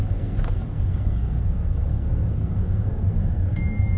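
Steady low rumble of a car's engine and road noise heard from inside the cabin while driving, with a faint click early and a faint short high tone near the end.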